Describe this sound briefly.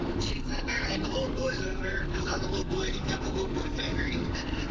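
Steady road and engine noise inside a moving car's cabin, a constant low drone, with indistinct voices over it.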